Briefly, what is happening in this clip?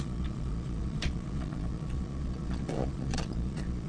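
Small sharp clicks and light scrapes, scattered and uneven, of a tuning tool working a coil core in a CB radio's circuit board while the transmitter is peaked for maximum output.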